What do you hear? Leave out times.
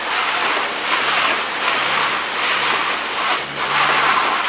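Ford Transit diesel engine held at high revs while the dual rear tyres spin in mud, with no traction. Tyre and mud spray noise rises and falls with the throttle.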